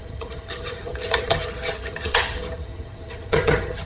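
Light clicks and taps of fingers handling a plastic earbud charging case on a tabletop: a few separate knocks, the clearest about two seconds in and a quick cluster near the end, over a faint steady hum.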